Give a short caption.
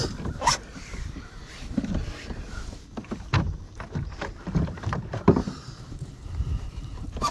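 Irregular knocks, thuds and rustling as a hooked fish is brought into a landing net and handled on a plastic kayak deck, the fish thrashing in the net.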